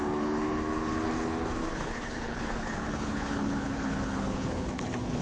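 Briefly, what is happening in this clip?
Motorcycle engine under way, its pitch climbing as it accelerates and dropping as it eases off, several times over.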